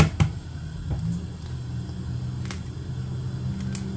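An egg tapped sharply three times in quick succession against a stainless steel bowl to crack it, followed by a couple of fainter clicks of the shell as it is opened and the egg poured into the bowl near the end. A steady low hum runs underneath.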